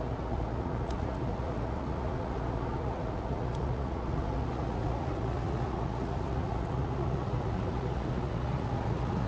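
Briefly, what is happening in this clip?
Steady low rumble of road and engine noise inside a car's cabin as it drives along a freeway.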